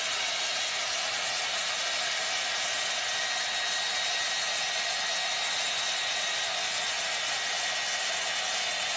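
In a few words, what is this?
hair dryer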